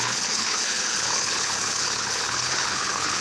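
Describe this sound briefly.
Mahindra tractor's diesel engine running as it works its front loader, its speed rising and falling again and again. A steady high hiss lies under it.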